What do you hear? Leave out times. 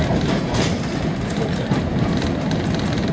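A railway carriage running along the track, heard from inside the coach: a steady rumble with scattered sharp clicks of the wheels.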